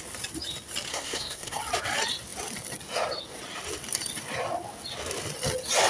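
Dry, gritty red sand-cement crumbled and crunched by hand, with grains and small lumps pouring and pattering down. It comes as a series of crunchy, rustling handfuls, the loudest just before the end.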